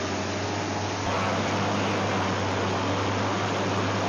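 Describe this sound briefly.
Steady road and engine noise inside a moving car, picked up by a dashcam, with a low hum underneath.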